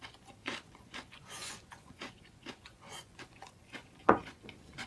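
A man chewing a mouthful of stir-fried green pepper and minced meat: soft, irregular crunches and mouth clicks, with one louder click about four seconds in.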